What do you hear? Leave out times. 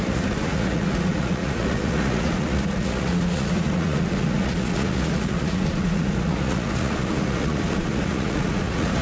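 Interior ride noise of a Mercedes-Benz O500LE bus under way: its 7.7-litre OM936LA six-cylinder diesel and ZF EcoLife automatic drivetrain give a low hum that swells in several stretches, over steady road noise with a few short rattles.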